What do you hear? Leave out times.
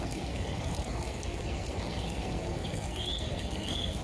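Spring water running steadily from metal pipe spouts, pouring and trickling onto the wet boards and ground and into plastic bottles being filled.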